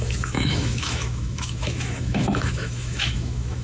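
German Shepherd puppy gnawing the wooden corner of a side table: a few short, crunching bites of teeth on wood, the clearest about two and a half seconds in.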